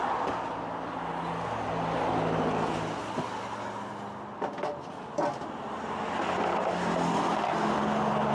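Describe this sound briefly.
Road traffic passing, swelling and fading, with a low engine hum.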